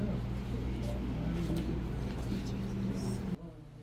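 People's voices over a low, steady hum, cutting off abruptly about three and a half seconds in.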